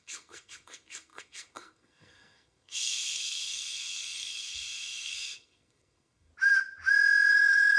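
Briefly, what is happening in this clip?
A train imitated for children.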